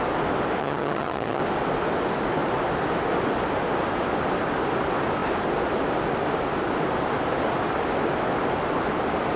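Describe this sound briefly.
Fast-flowing river running with a steady, unbroken rush of water.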